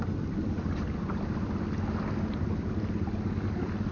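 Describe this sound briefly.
Steady low drone of a boat engine running, an even hum that holds through the whole stretch.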